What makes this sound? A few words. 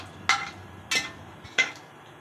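pressure cooker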